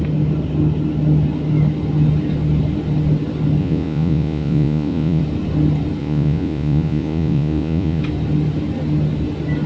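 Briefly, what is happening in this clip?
Steady cabin drone inside a Boeing 737-800 airliner on the ground: a low hum from the jet's engines and air systems that pulses gently, over a haze of air noise.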